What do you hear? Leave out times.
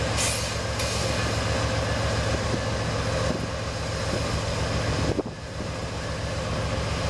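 CSX freight train's diesel locomotives running slowly past, a steady heavy engine drone with a throbbing low rhythm.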